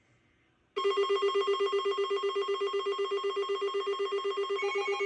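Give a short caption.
Several NOAA weather radios sounding their alert alarms for a Severe Thunderstorm Warning.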